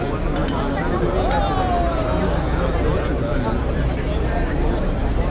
lots of people celebrating a warm summer evening at Brüsseler Platz. this place has become a public meeting point during the last years.
(Sony PCM D50 + OKM, binaural walk)